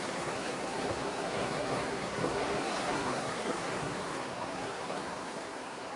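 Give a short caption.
Sea surf breaking and washing over shoreline rocks.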